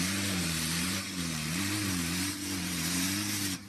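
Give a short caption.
Off-road 4x4 engine revving up and down repeatedly under load as it climbs a muddy, rutted slope.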